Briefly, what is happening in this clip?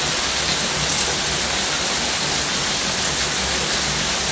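Rain falling steadily, an even hiss of drops on surfaces.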